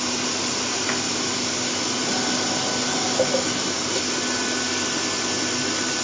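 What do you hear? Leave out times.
Centrifugal electric juicer switched on, its motor running at speed with a steady whine. The motor slows briefly and recovers a few times under load as apple is pressed down onto the spinning cutter disc, with a few sharp knocks.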